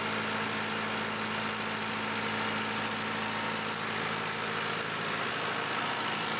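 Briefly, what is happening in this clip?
Freshly overhauled tractor diesel engine running steadily during a load test.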